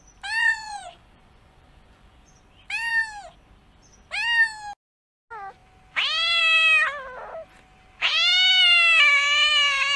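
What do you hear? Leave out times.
Domestic cat meowing.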